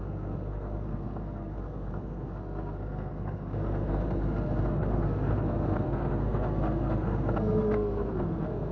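Semi truck's diesel engine and road noise heard inside the cab while driving at highway speed, a steady rumble that gets louder about three and a half seconds in and eases again near the end.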